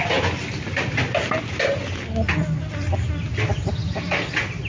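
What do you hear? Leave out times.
A hand rubbing round and round over the outside of a round metal cooking pot.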